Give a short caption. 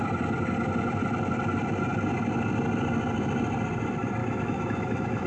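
Class 47 diesel locomotive sound, the Sulzer 12LDA28 engine running steadily with deep tones.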